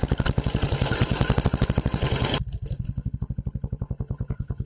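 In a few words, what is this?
motorcycle engine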